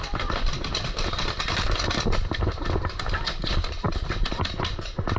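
Paintball markers firing: a dense, irregular run of sharp pops and knocks, several a second, mixed with footsteps and rustling through brush and a steady low rumble of wind and movement on the microphone.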